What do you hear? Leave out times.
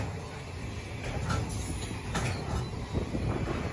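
Container wagons of an intermodal freight train rolling past close by.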